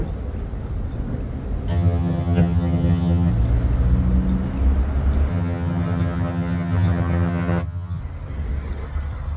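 Street traffic: a motor vehicle's engine hums close by over a constant low rumble, with a single knock about two and a half seconds in. The noise drops off abruptly near the end.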